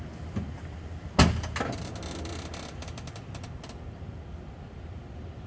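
A single sharp knock with a short ringing tail about a second in, followed by a few faint clicks, over a steady low hum.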